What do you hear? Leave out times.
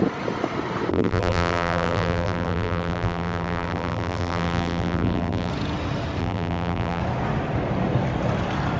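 Steady road-vehicle noise, an even rumbling hiss.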